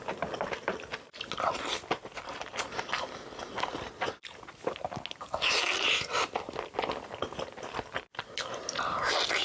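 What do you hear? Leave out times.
Close-miked ASMR eating sounds: a man chewing and biting into a breakfast of Spam, fried eggs, rice and kimchi, wet chewing with crunchy bites, louder in a few spells.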